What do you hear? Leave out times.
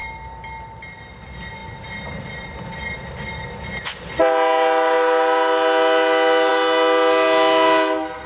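Freight train led by Canadian National diesel locomotives approaching and passing close by, engines and wheels rumbling louder as they near.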